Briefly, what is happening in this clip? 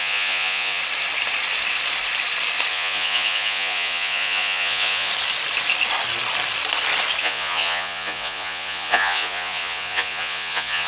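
Canned tuna in chili sauce sizzling as it heats in a pan on a portable gas stove, with scattered clicks and scrapes of stirring.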